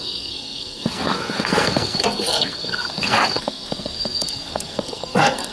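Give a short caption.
Crickets chirping steadily in a high, even drone, with scattered sharp clicks and knocks.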